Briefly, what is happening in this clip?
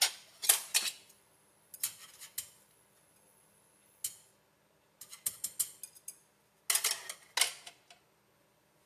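A kitchen utensil clinking and scraping against a ceramic bowl and a nonstick frying pan, in several short bursts of quick clicks.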